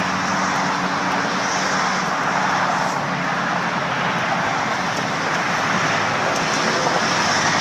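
Steady rushing noise of freeway traffic.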